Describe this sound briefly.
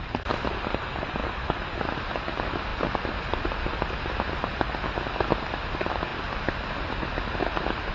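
Steady rain falling on a river's surface and on forest leaves: a dense, even hiss made of countless drops, with scattered sharper drips standing out.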